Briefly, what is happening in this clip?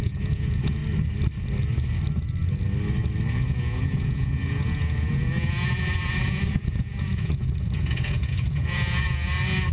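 A folkrace car's engine, heard from inside its cabin, racing over a dirt track. Its pitch climbs and falls again and again as it accelerates, shifts and lifts, over a heavy steady rumble.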